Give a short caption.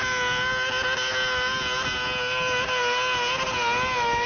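A modified lawn tractor's engine runs at high revs and a steady, high pitch while pulling a weight sled.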